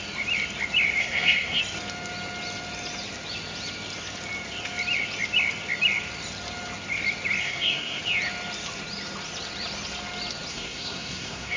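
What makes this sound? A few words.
birds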